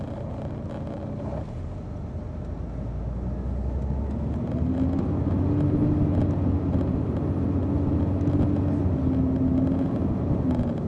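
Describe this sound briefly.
On board an MCI D4000 coach.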